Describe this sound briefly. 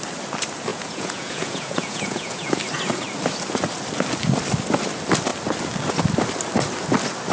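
Footsteps of a person walking briskly behind a trailing bloodhound: a quick, uneven run of soft steps throughout, with a few sharper knocks from the hand-held camera.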